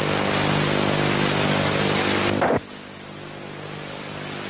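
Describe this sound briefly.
Steady drone of jet aircraft engines, slowly growing louder.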